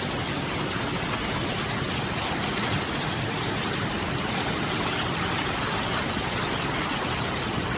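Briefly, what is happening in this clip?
Whitewater rapids of a fast mountain river rushing over boulders: a steady, dense hiss of water with no breaks.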